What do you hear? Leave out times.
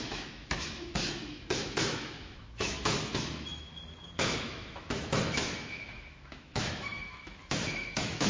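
Boxing gloves punching a heavy punching bag.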